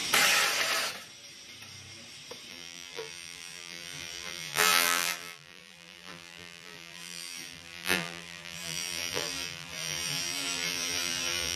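Shop tools at work on an exhaust: two short, loud bursts of harsh mechanical noise about four seconds apart and a few sharp metallic clicks, over a steady hiss.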